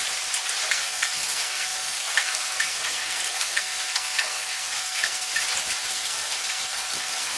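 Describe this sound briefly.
Small paint roller rolling thick, wet black coating onto a plywood subwoofer cabinet: a steady fine crackle with many small sticky ticks. A faint steady tone sits behind it.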